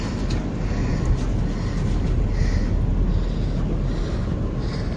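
Wind buffeting the action-camera microphone, a steady low rumble, with soft hissy swells coming and going about once a second.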